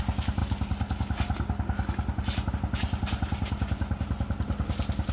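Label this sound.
engine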